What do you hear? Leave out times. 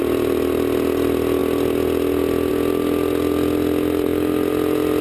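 Sodi kart engine running under load on track, heard from on board. Its pitch drops when the kart lifts for corners and climbs again under throttle on the straights.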